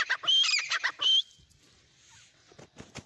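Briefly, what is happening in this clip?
Grey francolin calling.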